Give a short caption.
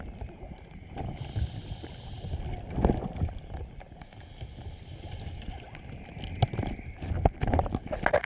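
Muffled underwater sound picked up by a camera in its housing during a scuba dive.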